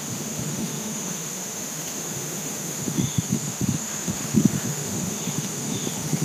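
A ridden horse's hooves thudding on arena sand, faint at first and growing louder and more frequent from about three seconds in as the horse comes closer. Behind them is a steady high insect drone, with a few short bird chirps.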